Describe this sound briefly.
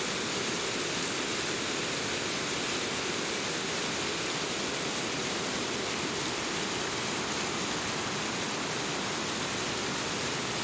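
Creek water rushing over rocks in whitewater rapids: a steady, unbroken rush.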